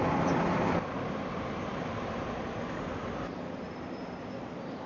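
Steady low engine hum and street noise from a vehicle. It is louder for about the first second, then cuts abruptly to a quieter, even hum.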